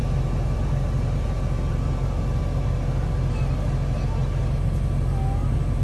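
Steady low drone of heavy diesel machinery, the tractor pulling the chaser bin and the combine harvester running beside it, heard from inside the tractor cab while the combine's unloading auger pours grain into the bin. A faint steady whine sits above the drone.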